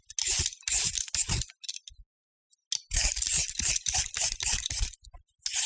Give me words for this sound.
Sound effects > Objects / House appliances
carrot-peeling-slow-medium-fast
Carrot being peeled at three different speeds - slow, medium and fast. Recorded with Zoom H6 and SGH-6 Shotgun mic capsule.
carrot, kitchen, peeling, peeler